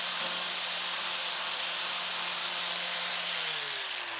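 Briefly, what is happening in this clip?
Angle grinder with a sanding disc running steadily and grinding a V-groove into a crack in a fibreglass panel.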